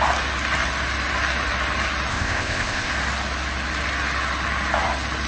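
Rice noodles and vegetables sizzling in a hot non-stick wok as they are tossed with a spatula, an even steady frying hiss over a constant low hum.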